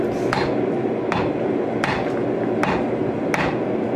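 Hand hammer striking a red-hot Damascus (1084/15N20) steel axe head on the anvil, six evenly spaced blows a little under a second apart, over a steady background hum.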